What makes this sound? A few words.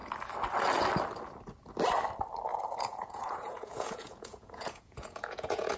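plastic toy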